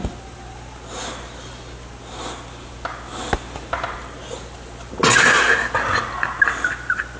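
Blue-and-gold macaw making soft raspy sounds and a few sharp clicks, then a loud harsh squawk about five seconds in, which breaks into short rasps.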